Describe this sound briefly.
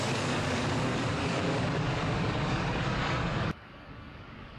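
Twin-engine jet airliners at takeoff power climbing out, one after another.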